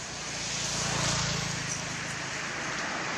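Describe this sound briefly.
A motor vehicle passing by.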